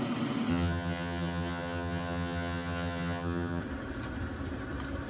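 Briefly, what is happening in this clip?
Breaded pork cutlet and shrimp sizzling steadily as they fry in oil in a cast-iron skillet. Later comes the irregular crinkling and rustling of plastic packaging being handled.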